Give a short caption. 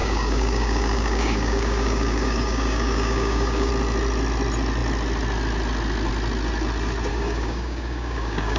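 Komatsu D31P bulldozer's diesel engine working.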